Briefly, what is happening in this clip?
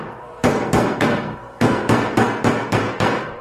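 A mallet knocking a wooden end plate down onto steel guide rods and their bushings, in quick runs of two to four sharp knocks, over and over, each with a short ring.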